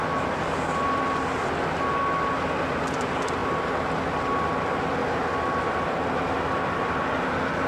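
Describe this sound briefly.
Steady engine and water noise from tugboats working against a ship's hull.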